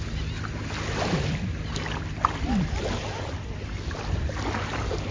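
Shallow sea surf washing and churning around waders, with wind rumbling on the phone's microphone.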